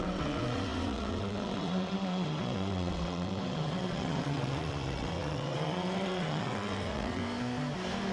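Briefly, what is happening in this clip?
Racing motorcycle engine running hard at high revs, its pitch rising and falling with the throttle.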